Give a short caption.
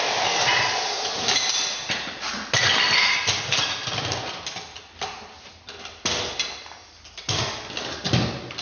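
Jackhammer chiselling out terracotta tiles and the concrete bed beneath them at the base of a fireplace.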